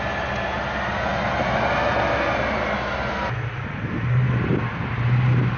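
Armored bridge-launcher vehicle running close by, with a high whine that wavers up and down. After a cut about three and a half seconds in, wind buffets the microphone over a pulsing low engine hum from farther off.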